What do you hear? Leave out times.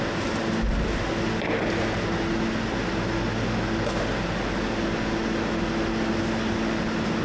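Steady hum of processing-room machinery and ventilation. Over it come a few sharp knocks and slaps as meat and knives are worked on plastic cutting boards.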